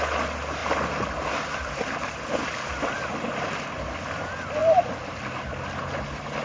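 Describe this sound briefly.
Shallow floodwater splashing and sloshing as a person wades through it, over steady wind rumble on the microphone.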